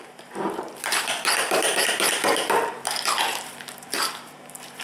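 Metal fork mixing milk into mashed potato in a glass bowl: quick, irregular clinks and scrapes of the fork against the glass. They die down about four seconds in.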